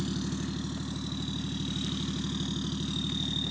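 BMW e39 530d's M57 straight-six turbodiesel idling, a steady even low pulsing with a faint thin high whine above it.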